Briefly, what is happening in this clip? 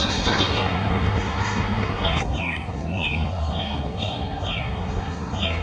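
Outdoor ambience with birds chirping again and again over a steady background hiss.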